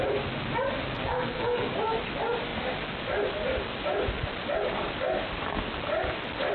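An animal calling over and over in short, pitched calls, about two a second.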